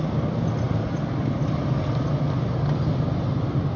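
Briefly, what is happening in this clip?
Diesel locomotive hauling a train of tank wagons at low speed, its engine running with a steady low drone.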